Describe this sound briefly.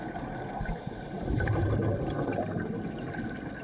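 Underwater scuba-dive sound: a diver's exhaled regulator bubbles gurgling.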